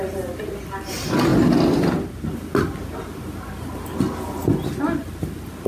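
A small dog playing with a tennis ball at a tennis ball can on carpet: a noisy rush about a second in, then two sharp knocks, about two and a half and four and a half seconds in.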